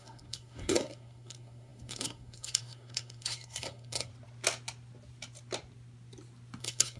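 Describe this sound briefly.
Picasso Tiles plastic magnetic building tiles clicking and clacking as they are handled and snapped together, a scatter of irregular sharp clicks, with a faint steady low hum underneath.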